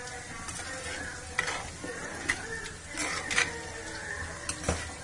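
Metal ladle stirring thick chicken tikka masala gravy in a pot as it sizzles, with several sharp knocks of the ladle against the pot, the loudest about three seconds in.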